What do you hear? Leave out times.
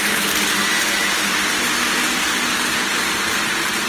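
Model electric train running on its track: the steady whirr of the motor with the rolling clatter of wheels on the rails.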